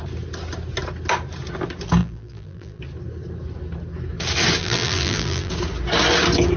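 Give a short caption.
Plastic packaging rustling and crinkling while a new hand mixer is unpacked, with clinks of its metal wire beaters and knocks of hard plastic parts on the counter, in irregular bursts.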